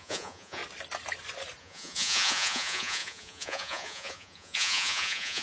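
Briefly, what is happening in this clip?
Food being washed by hand in a bowl of water: sloshing and splashing.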